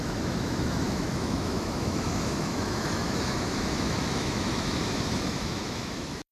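Steady rush of surf on a beach, mixed with wind on the microphone. The sound cuts out completely for a moment near the end.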